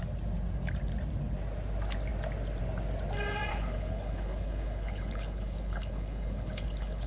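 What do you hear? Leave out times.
Water trickling and splashing in small drips as a newborn baby monkey is washed by hand, over a steady low rumble.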